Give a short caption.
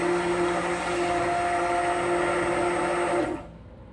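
Handheld immersion (stick) blender running steadily in thickening soap batter, bringing the lye and oils to trace.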